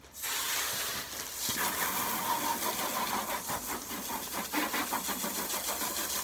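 Garden hose spraying water over a car to rinse it, starting suddenly under half a second in and then running as a steady hiss.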